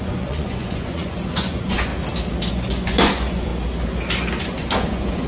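Steady low hum inside a standing CTA 5000-series rapid transit car, with a few scattered knocks, the loudest about three seconds in.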